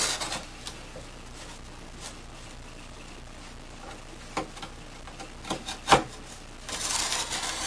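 Utility knife scraping through paper along a metal ruler: two cutting strokes, one at the start and one near the end, with a few sharp knocks in between, the loudest about two-thirds of the way through.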